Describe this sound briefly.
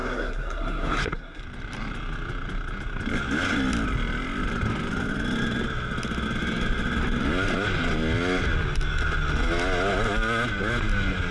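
Dirt bike engines being ridden over trail, the revs rising and falling again and again as the throttle opens and closes, with some rattle from the bike.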